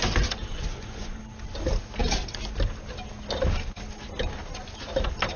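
Irregular knocks and rattles of someone climbing down a ladder while carrying a wire cage live trap: boots on the metal rungs and the trap's wire mesh clattering against the ladder.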